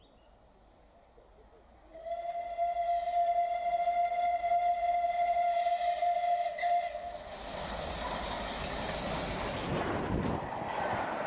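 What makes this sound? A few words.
steam train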